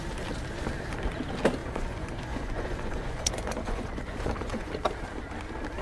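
Mountain bike riding over a rocky track: tyres crunching on stones, with scattered sharp clicks and knocks. A low rumble comes up near the end.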